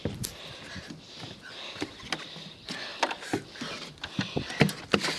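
Footsteps and scuffs on gritty asphalt, with irregular light clicks and knocks throughout as a boy moves in and takes hold of a metal playground bar.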